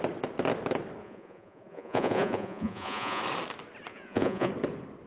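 Aerial firework shells bursting in a display: rapid clusters of sharp bangs, with about a second of crackling hiss in the middle.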